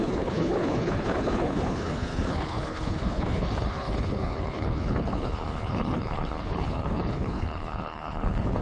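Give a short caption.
Paramotor's engine and propeller running overhead as a steady drone.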